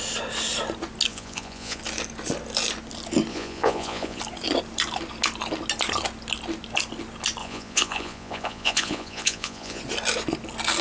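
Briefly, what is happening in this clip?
Close-miked chewing with frequent sharp crunches: a person biting into and chewing crispy battered fried pork (tangsuyuk), over a faint steady hum.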